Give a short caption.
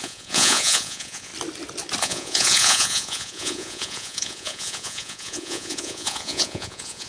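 Dry leaves, twigs and brush rustling and crackling as hands work in the undergrowth to set a ground trap, with a few sharp snaps or knocks.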